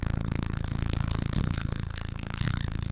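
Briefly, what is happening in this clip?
A car audio system of sixteen Sundown NSV4 12-inch subwoofers playing loud, deep bass: a dense, buzzing low rumble.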